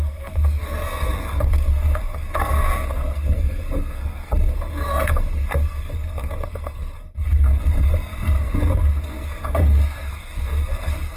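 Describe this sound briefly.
Wind buffeting the microphone in a heavy low rumble, over the rushing and splashing of water along the hull of a J/80 sailboat under way.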